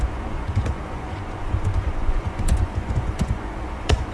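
Computer keyboard keystrokes typing a password at an su prompt: a handful of irregular key clicks, with a sharper, louder keystroke near the end.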